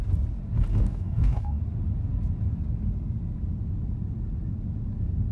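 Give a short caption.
A car driving, with a steady low rumble of road and engine noise.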